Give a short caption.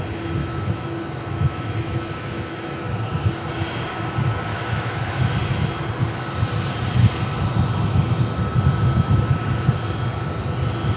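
A jet airliner's engines running.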